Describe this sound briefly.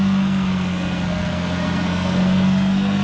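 Off-road 4x4's engine running at steady revs.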